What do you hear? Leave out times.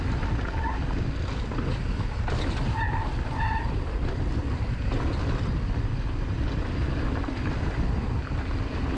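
A downhill mountain bike ridden fast down a gravel and dirt trail, recorded on a GoPro Hero 9: steady wind rush on the microphone over tyre rumble and rattle from the ground, with a few brief squeaks.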